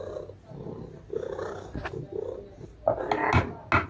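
A domestic cat purring, in soft repeated pulses, then a loud clatter of clicks and scrapes about three seconds in as wet food is tipped and scraped from a metal tin into a pet bowl.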